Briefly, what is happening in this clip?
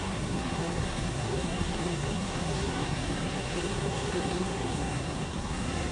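Pushback tug's engine running steadily as it pushes an Airbus A320neo airliner backwards, mixed with a steady hum and whine from the aircraft.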